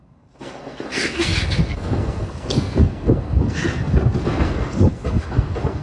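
About half a second in, a sudden loud, rough run of uneven thumps and rumbling starts and keeps going: a handheld phone jostled by someone running fast, footfalls and handling noise on its microphone.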